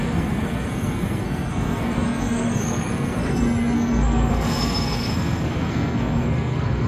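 Airport people-mover tram at the platform, a steady rumble with a low, even hum. A brief faint high whine comes about four and a half seconds in.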